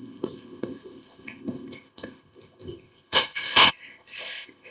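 Hand mixing spices and chopped onion into dry flour in a bowl: soft rustling and small clicks, then a few louder knocks about three seconds in, the loudest a sharp ringing clink against the bowl.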